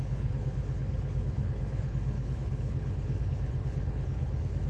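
Steady low drone of a lorry's diesel engine and road noise, heard inside the cab while cruising.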